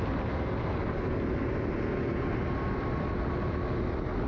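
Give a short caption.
Onboard sound of a racing kart's engine running at speed, its pitch rising and falling slowly as the kart accelerates and brakes through corners, under a steady rushing noise.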